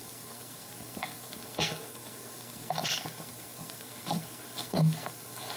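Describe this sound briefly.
Scattered small metal clicks and knocks as the bobbin winder assembly of a Singer 15-91 sewing machine is handled and fitted into place.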